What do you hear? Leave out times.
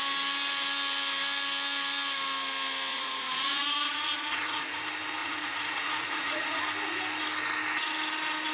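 Electric countertop jug blender starting up and running at a steady high speed, grinding soaked poppy seeds and almonds with sugar and milk.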